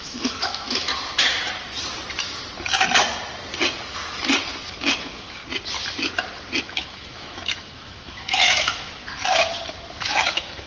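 Close-up sound of a silverback gorilla chewing a mouthful of banana, about two chews a second. A few louder, noisier bites or smacks come about three seconds in and again around eight and a half to nine and a half seconds in.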